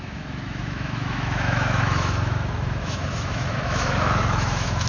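Motor vehicle engine running with a steady low hum, and road traffic noise that swells about two seconds in and again around four seconds. A few light clicks near the end.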